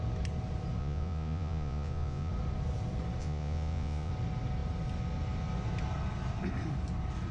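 Lennox EL296 gas furnace running: a steady, loud low rumble with a constant motor hum over it, and a few light clicks.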